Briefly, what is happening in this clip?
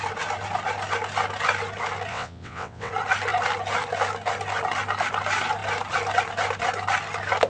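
Wire hand whisk beating eggs and sugar in a large dish: fast, steady strokes of the whisk scraping and clicking against the dish.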